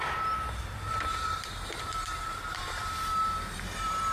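Several sharp clicks and knocks of hand tools and engine parts being handled in an engine bay, over a low rumble and a steady high tone that breaks off and returns.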